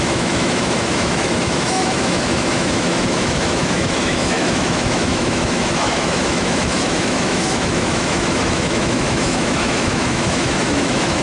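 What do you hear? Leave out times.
Running industrial machinery: a steady, even roar with a low hum underneath and no punching strokes.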